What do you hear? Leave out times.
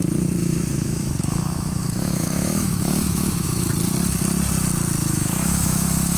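Four-stroke Honda motocross bike engine revving up and down as the bike is held in wheelies.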